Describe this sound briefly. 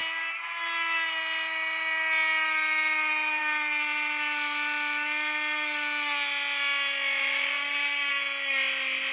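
Dremel rotary tool on a flex-shaft extension spinning a 1-inch cutoff wheel through 1/8-inch smoked plexiglass, a steady high whine.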